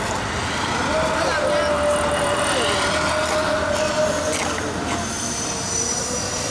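Outdoor background of indistinct voices over a steady traffic-like rumble, with a long held tone from about a second in, lasting some three seconds.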